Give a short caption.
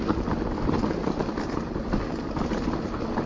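Downhill mountain bike rolling fast over a loose, rocky gravel trail: tyres crunching over stones and the bike rattling with frequent knocks from the rough ground, with wind rushing over the camera's microphone.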